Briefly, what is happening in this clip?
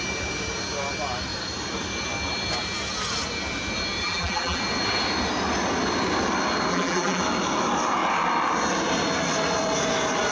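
Jet fighter flying past: a loud, steady rush of jet engine noise.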